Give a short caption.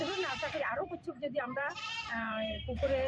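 A woman speaking in Bengali.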